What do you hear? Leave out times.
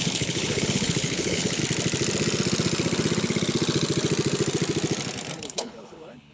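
Valach 60 four-stroke engine of a large-scale radio-controlled Fokker D.VII biplane running steadily on the ground with an even firing beat.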